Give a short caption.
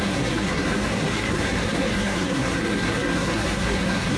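Bell 407 helicopter in flight, heard inside the cabin: a loud, steady drone of its turboshaft engine and rotors, with a faint steady whine on top.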